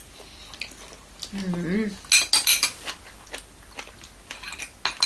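Metal spoon and fork clinking against a ceramic plate: a cluster of sharp clinks about two seconds in, and a couple more near the end.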